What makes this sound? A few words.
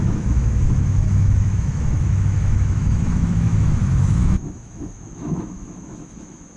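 wind noise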